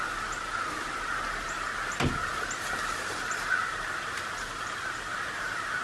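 A single sharp knock a little over one and a half seconds in, against a steady faint high hum.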